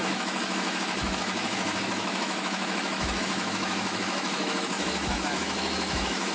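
A wooden boat's engine running steadily under way: a loud, even mechanical clatter with a constant low hum.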